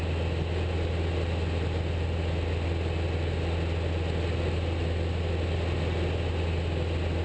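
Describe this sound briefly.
Single-engine light aircraft's engine and propeller running at a steady low drone, heard from inside the cockpit.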